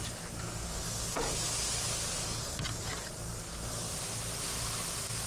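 Thick pork chops sizzling on gas grill grates, a steady hiss, with three short sharp clicks of metal tongs as the chops are moved over.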